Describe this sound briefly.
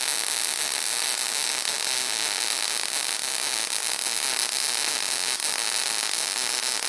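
MIG welding arc from a Cebora Pocket Pulse synergic welder crackling and hissing steadily as a bead is run on 1 mm plate with 0.8 mm wire under argon/CO2 shielding gas.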